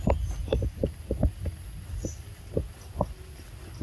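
Irregular soft knocks and thumps, about eight close together in the first second and a half and a few more spaced out after, over a steady low rumble.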